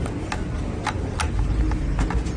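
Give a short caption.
Screwdriver turning out screws from the plastic housing of a Black & Decker steam iron: a handful of sharp, irregular clicks as the tip and screw turn against the plastic.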